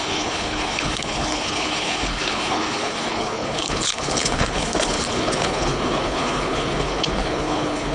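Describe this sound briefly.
Van interior driving noise.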